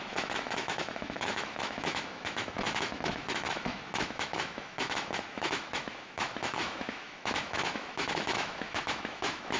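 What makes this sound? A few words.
gunfire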